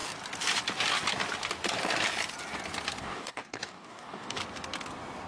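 Crackling and rustling handling noise as a person climbs into a car's driver's seat with the camera, then one sharp click about three seconds in, after which the background goes quieter and steady.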